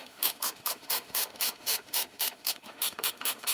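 Ratchet wrench worked back and forth to wind a coil-spring compressor claw tight on a suspension coil spring: a steady run of rasping clicks, about four to five a second.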